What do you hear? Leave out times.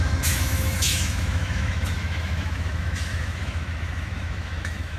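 Amtrak Coast Starlight passenger train passing close by.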